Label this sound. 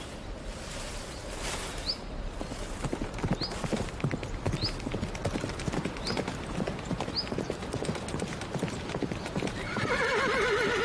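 horse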